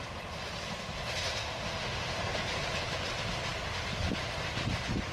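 Freight train wagons rolling past at the tail of a long train: a steady rumble and clatter of wheels over the rail joints, with a few low knocks near the end.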